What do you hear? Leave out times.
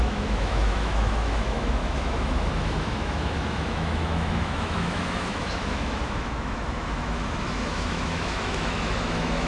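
City street traffic, with a motor vehicle's engine running close by in a steady low hum.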